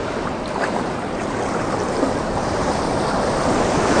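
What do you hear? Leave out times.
Small surf waves breaking and washing up the sand at the water's edge.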